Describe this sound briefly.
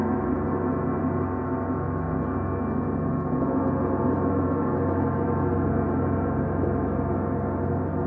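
Several large bronze gongs sounding together in a sustained wash of overlapping, shimmering tones, kept going by soft-mallet strokes.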